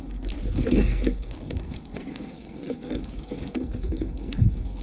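Birds feeding at a feeder close to the microphone: scattered sharp pecking and seed clicks, with rustling and low bumps. There is one faint short chirp, and a sharp knock near the end is the loudest sound.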